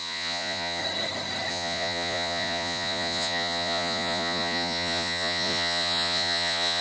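Metal lathe running as it turns a diesel engine cylinder sleeve, with a steady high-pitched squeal over the machine noise. The sound shifts abruptly near the end.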